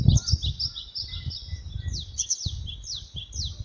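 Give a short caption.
Small songbirds singing, with many quick repeated chirps and trills.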